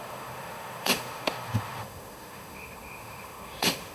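Two shots from a traditional recurve bow, each a sharp snap of the string on release. After the first, a dull thud follows about two-thirds of a second later as the arrow strikes a 3D foam target.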